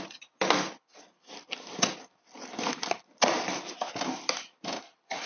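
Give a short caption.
Cardboard shipping box being cut open with a box cutter, its packing tape torn and the flaps pulled back, in a run of irregular scrapes and crackles.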